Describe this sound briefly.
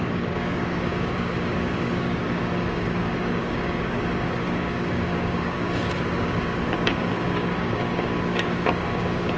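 Steady electrical hum of a running outdoor air-conditioning condenser unit.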